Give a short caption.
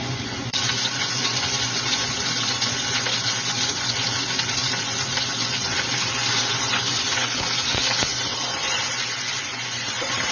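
Chicken thigh frying in a nonstick frying pan: a faint sizzle over a steady hum.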